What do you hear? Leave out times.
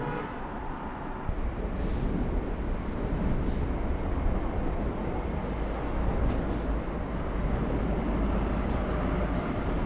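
Meter-gauge electric train running close by.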